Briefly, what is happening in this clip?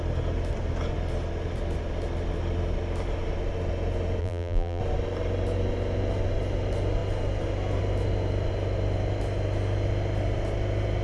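Motorcycle engine running at road speed under heavy wind and road noise.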